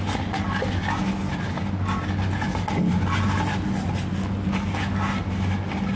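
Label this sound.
kitchen utensils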